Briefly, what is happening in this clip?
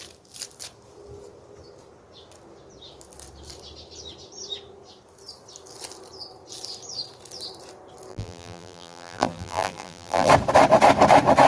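Food being grated on a flat stainless-steel hand grater.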